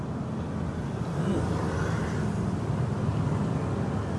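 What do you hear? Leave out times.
Steady road traffic noise, passing cars running without a break.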